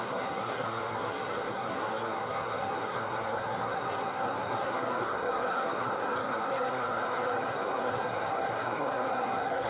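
HO scale model diesel locomotive's engine sound running steadily as the locomotive shoves a string of freight cars, its held tones growing stronger about four and a half seconds in. A short click sounds about six and a half seconds in.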